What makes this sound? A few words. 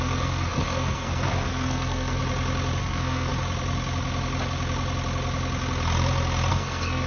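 engine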